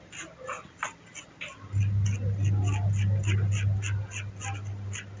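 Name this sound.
ticking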